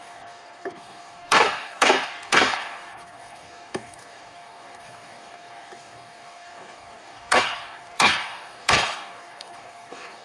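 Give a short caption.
Hammer blows on a hot forged railroad spike laid over the edge of a scrap wooden board, bending the knife's handle into a curve: sharp strikes in quick groups of three or four, about twenty in all. A faint steady high tone runs underneath.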